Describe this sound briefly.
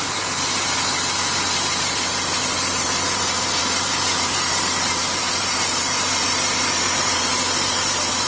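Portable band sawmill running steadily, its engine and band blade cutting into a large log with a continuous hiss. It grows slightly louder over the stretch.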